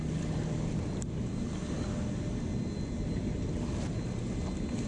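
Steady wind rumble on the camera microphone over choppy river water washing against the bank, with one sharp click about a second in.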